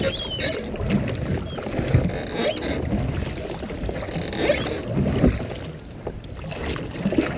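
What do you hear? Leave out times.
Water lapping and sloshing against a drift boat's hull, with occasional short knocks and splashes.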